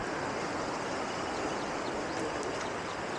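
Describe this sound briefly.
Steady rush of flowing water, even and unbroken.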